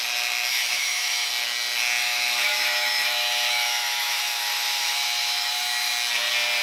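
Cordless angle grinder cutting steel plate with a deliberately damaged cutoff disc: a steady, unbroken grinding hiss over a constant motor whine. The damaged disc holds together.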